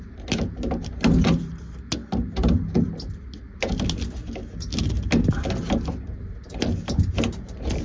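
Flathead screwdriver prying and twisting at the metal bracket that holds a front-loading washer's drain pump. Irregular clicks, knocks and scraping, with one sharper knock about one and a half seconds in.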